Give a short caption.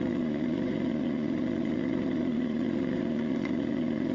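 Sport motorcycle engine idling steadily.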